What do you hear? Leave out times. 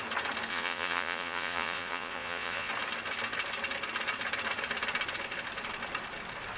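Anchor gear on a Hunter 41 sailboat being worked.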